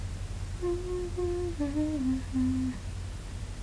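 A woman humming a short phrase of about five held notes that step down in pitch, lasting about two seconds.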